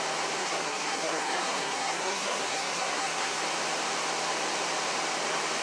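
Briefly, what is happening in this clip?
Engine and propeller drone of a light piston aircraft in flight, heard inside the cabin: a steady loud rumble with several steady tones in it.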